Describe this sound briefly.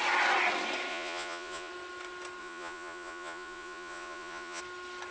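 Gloved hands handling transmission parts on a workbench.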